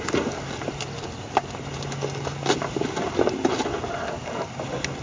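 Scattered light taps and clicks at irregular intervals over a faint steady low hum.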